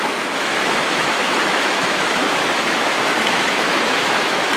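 Steady rush of a flowing creek's current running past a rocky bank.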